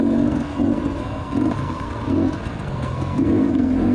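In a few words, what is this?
dirt bike engine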